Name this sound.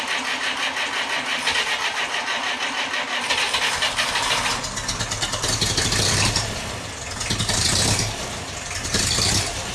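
tractor engine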